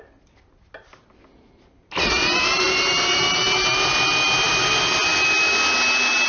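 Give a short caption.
Ridgid cordless hammer drill's motor whining steadily while driving a long timber screw into a wooden post.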